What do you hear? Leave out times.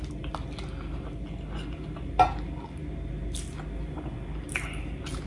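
Close-miked eating of boiled crawfish: chewing and mouth smacks, with scattered small clicks and crunches, over a low steady hum.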